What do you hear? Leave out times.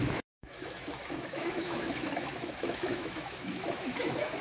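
Shallow rocky stream trickling over stones.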